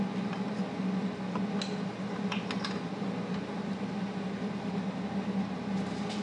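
Steady electrical hum, a fixed low tone, with a few light metallic clicks about two and three seconds in. It is heard while the exhaust tube pieces are being tack-welded.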